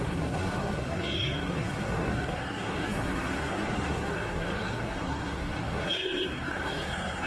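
Road traffic running steadily with vehicle horns honking: a short toot about a second in, another about five and a half seconds in, and a longer honk near the end.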